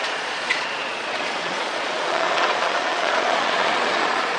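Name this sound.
road traffic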